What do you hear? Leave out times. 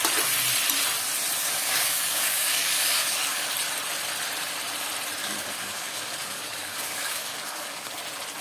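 Pork belly pieces frying and sizzling in a wok, the sizzle slowly fading. A few short knocks of the metal spatula against the pan.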